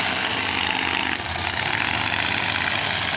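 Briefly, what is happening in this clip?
Demolition derby cars' engines running and revving, their pitch rising and falling throughout.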